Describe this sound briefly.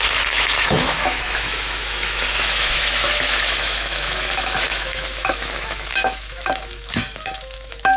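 Fiddlehead ferns sizzling as they stir-fry in oyster sauce in a nonstick pan.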